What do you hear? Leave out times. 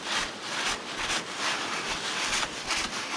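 Crumpled paper towel rustling and rubbing over a metal lathe workpiece and tool post, wiping off chips, in irregular scrubbing strokes.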